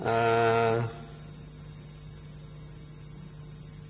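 A man's short, flat, held "eeh" hesitation sound through the chamber's microphone system, lasting under a second, followed by a steady electrical hum.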